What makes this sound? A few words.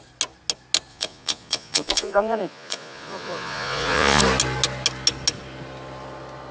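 hand tools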